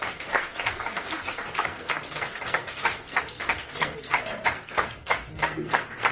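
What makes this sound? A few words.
clapping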